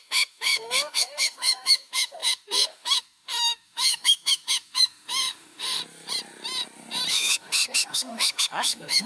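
Lure recording of sintar (ruak-ruak Papua) calls: a fast run of short, nasal honking notes, several a second, with a brief pause about three seconds in.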